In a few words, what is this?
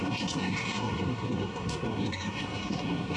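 ride train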